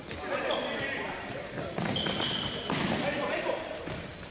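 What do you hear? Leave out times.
Indoor futsal play on a hardwood gym floor: the ball being kicked and bouncing, sharp knocks echoing in the hall, with short high squeaks and players' shouts mixed in.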